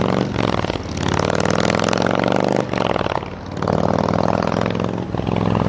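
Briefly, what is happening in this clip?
2019 Harley-Davidson Road King's Milwaukee-Eight V-twin breathing through Vance & Hines true dual headers and 4.5-inch Titan mufflers, accelerating hard from a standing start: the exhaust note climbs in pitch and breaks off several times at the gear changes.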